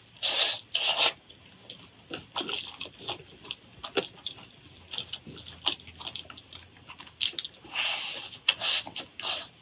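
Close-miked eating sounds: wet chewing and smacking of meat curry and rice eaten by hand, with irregular mouth clicks and crunches and a few louder bursts of chewing.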